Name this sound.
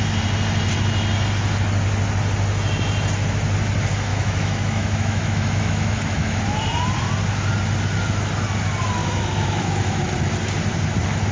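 siren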